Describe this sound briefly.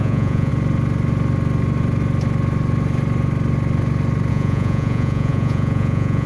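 An engine running steadily at an even pitch.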